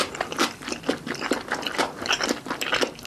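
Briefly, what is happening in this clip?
Close-miked mouth sounds of a person eating: wet chewing of malatang.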